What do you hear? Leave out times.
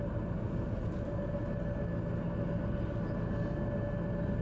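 Interior of a moving bus: a steady drone of engine and road noise with a constant whine running through it, and a few sharp clicks or rattles.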